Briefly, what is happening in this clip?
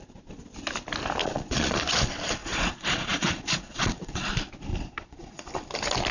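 Praying mantis chewing through a Dubia roach's shell: irregular small crunching and crackling sounds.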